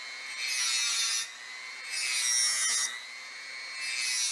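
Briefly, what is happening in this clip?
Handheld rotary tool whining at high speed as its bit grinds a spiral oil groove into a small engine shaft, the worn-off original groove being re-cut. The whine dips and rises.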